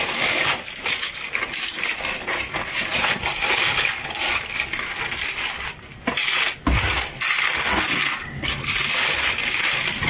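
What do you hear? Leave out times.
Baking paper crinkling and rustling in irregular bursts as it is pulled and pressed around a potato roll.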